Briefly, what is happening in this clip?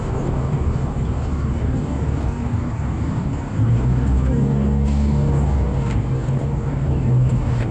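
Parking-lot ambience.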